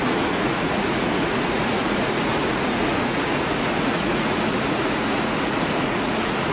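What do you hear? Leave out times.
Whitewater rapids rushing steadily: an even, unbroken noise of heavy turbulent water.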